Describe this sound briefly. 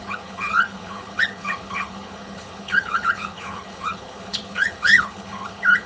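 Female cockatiel singing: phrases of short, gliding whistled chirps.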